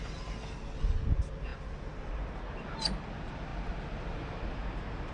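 Wind buffeting the microphone in a deep, gusty rumble that swells hardest about half a second in, with a couple of light clicks.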